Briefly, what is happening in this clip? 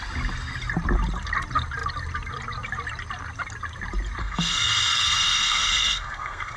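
A scuba diver breathing underwater through a regulator, with bubbles gurgling.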